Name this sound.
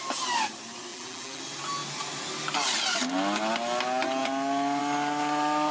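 juicer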